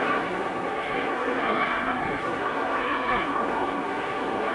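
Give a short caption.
Airbus A300 jet engines on approach.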